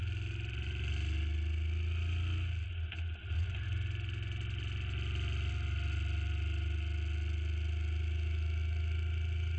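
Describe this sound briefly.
Suzuki Intruder C800's V-twin engine running steadily as the motorcycle rides along.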